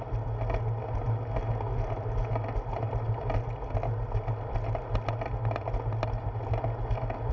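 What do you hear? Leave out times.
Steady rumble and rattle of a bicycle rolling along a concrete sidewalk, carried through a handlebar-mounted GoPro in its housing, with frequent sharp clicks and knocks from bumps in the path.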